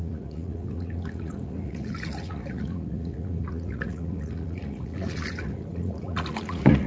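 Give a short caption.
Wooden paddle dipping and splashing in calm sea water beside a dugout outrigger canoe.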